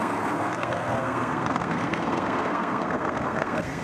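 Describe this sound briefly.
Cars driving off one after another, in short clips cut together.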